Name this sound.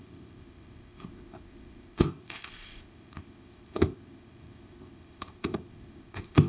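key mechanism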